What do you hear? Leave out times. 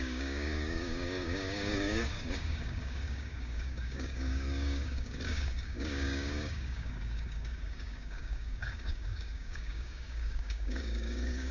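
Enduro dirt bike engine running under way over a rough trail, revving up again and again in rising bursts over a heavy low rumble.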